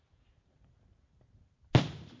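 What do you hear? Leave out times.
Daytime aerial firework shells bursting overhead.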